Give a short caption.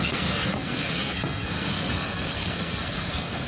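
Heritage railway passenger coaches rolling past close by: a steady rumble, with the wheels clicking over the rail joints.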